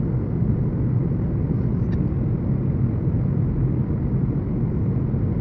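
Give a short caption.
Steady low rumble of an airliner cabin during descent: jet engine and airflow noise heard from a window seat beside the engine, with a faint steady hum above it.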